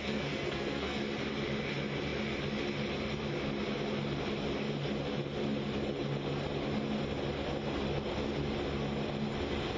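Indian Air Force C-130J Super Hercules taxiing, its four turboprop engines and propellers running in a loud, steady drone with a low propeller hum.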